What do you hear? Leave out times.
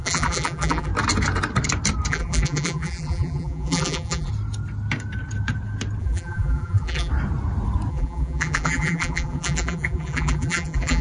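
Hard plastic marble-run track pieces and tubes clicking and rattling as they are fitted together and pressed into place by hand, in irregular clusters of small clicks.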